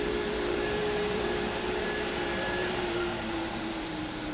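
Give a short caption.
Avid CNC router running as it finishes slotting a 1/8-inch aluminum plate with a single-flute end mill, its spindle whine and dust-collection suction steady and loud.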